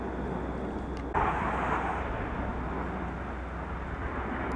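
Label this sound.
aircraft engine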